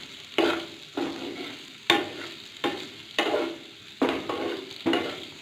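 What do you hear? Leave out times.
Mutton liver sizzling in oil in a non-stick frying pan.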